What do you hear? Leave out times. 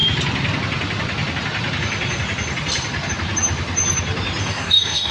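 Steady roadside traffic noise with a low rumble.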